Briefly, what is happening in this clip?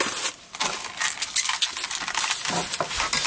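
Kitchen knife shredding cabbage on a wooden cutting board.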